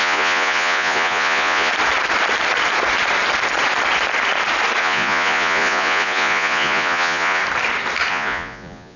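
Audience applauding steadily, dying away about eight and a half seconds in.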